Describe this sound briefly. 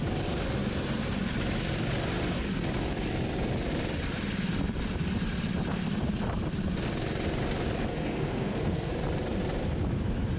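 Go-kart engine running under throttle, heard from the kart itself.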